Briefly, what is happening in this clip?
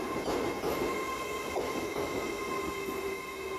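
Lumo Class 803 electric train passing close along the platform.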